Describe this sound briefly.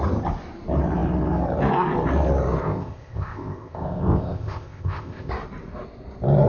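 Cane Corso dogs growling as they tug and shake a pair of jeans between them.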